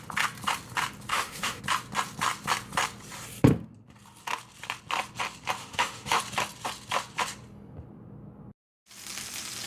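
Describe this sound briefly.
Hand-twisted salt grinder clicking in three quick runs. After a sudden cut, mahi-mahi fillets sizzle steadily in hot oil in a frying pan.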